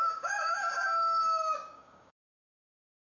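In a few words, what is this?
rooster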